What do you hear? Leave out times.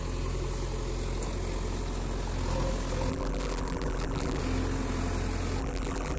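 JCB 3DX backhoe loader's diesel engine running steadily.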